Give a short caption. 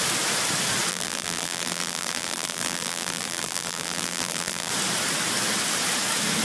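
Heavy rain pouring steadily onto a paved street and driveways, an even hiss with a few brief low swells under it.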